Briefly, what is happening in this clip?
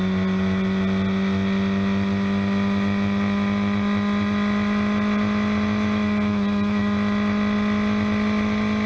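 Formula Ford 1600 race car's Honda four-cylinder engine at full throttle, heard on board.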